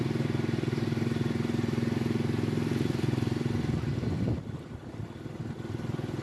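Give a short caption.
Motorcycle engine of a sidecar motorbike running steadily under way, heard from the bike itself.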